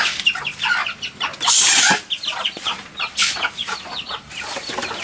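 Chickens clucking repeatedly, with a brief hiss about two seconds in.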